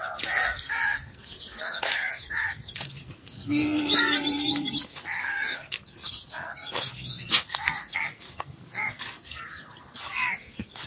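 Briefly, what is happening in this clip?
Many birds chirping and calling in quick, overlapping bursts, with crow-like caws among them. Three longer, lower sounds break in.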